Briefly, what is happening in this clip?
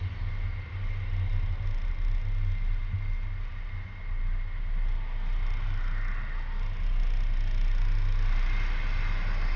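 Low, steady rumble of a city bus driving in traffic, picked up through a camera mounted on the outside front of the bus.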